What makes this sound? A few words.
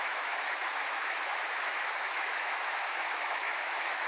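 river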